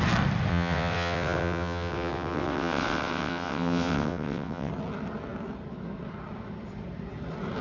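Jet noise from an F-22 Raptor's two Pratt & Whitney F119 turbofans as the fighter climbs away. The deep rumble is loudest at the start and fades over the next several seconds, swelling a little again near the end.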